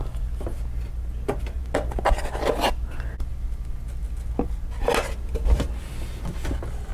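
Light taps and clicks of a puzzle piece being handled: lifted out of a small wooden puzzle box and set down on a clear plastic tray, with one sharper click about four and a half seconds in.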